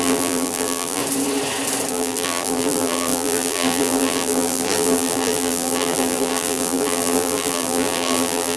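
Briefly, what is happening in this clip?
Wimshurst machine running, a steady whir with a fine sizzling crackle from the high-voltage discharge driving a small electrostatic rotor.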